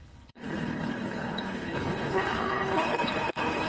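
Diesel locomotive horn: a loud multi-note horn chord starts suddenly about half a second in and switches to a different chord about three seconds in, over the steady noise of the train.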